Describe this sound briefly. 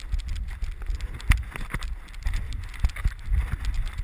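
Dog-mounted GoPro jostled as a Rhodesian ridgeback moves through snow: irregular knocks and thuds from the camera housing and the dog's movement, over a low rumble of handling and wind on the microphone.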